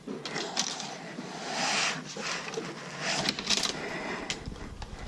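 Jacket fabric rubbing on a chest-mounted GoPro's microphone: a run of irregular swishes and rustles while hands handle a plastic generator case. A low rumble joins near the end.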